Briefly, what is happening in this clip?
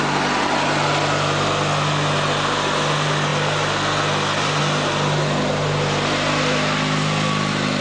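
The Briggs & Stratton 16 hp opposed-twin engine of a 1990 Montgomery Ward lawn tractor running smoothly under way, its ignition coil newly replaced.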